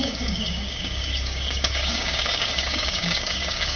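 Sliced onion and green chillies sizzling in hot oil in a steel kadai, a steady crackling hiss with a couple of sharper pops, as the onions slowly brown.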